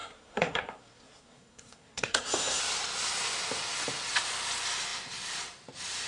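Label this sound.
hammer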